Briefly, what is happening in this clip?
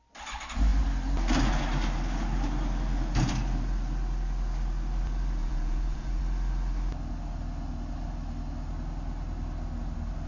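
A 2015 Suzuki GSX-S750's inline-four engine.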